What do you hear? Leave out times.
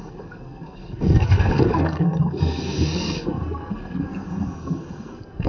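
Scuba regulator breathing heard underwater.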